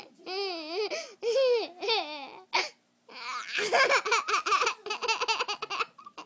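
A baby laughing hard in a string of fits, with a longer run of quick chuckles in the middle.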